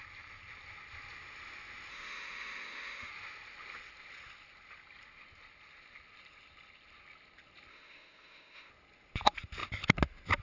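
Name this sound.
water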